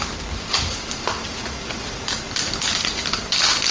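Baseball trading cards and a card pack being handled on a table: scattered light clicks and flicks, then a louder crinkling rustle of the pack wrapper near the end.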